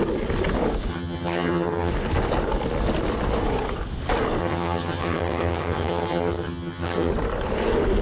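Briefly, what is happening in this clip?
Mountain bike riding fast down a dirt singletrack: steady tyre and wind noise on the bike-mounted microphone, with the bike rattling and knocking over bumps many times along the way.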